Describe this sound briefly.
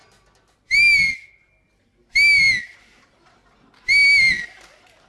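A woman whistling with her fingers in her mouth.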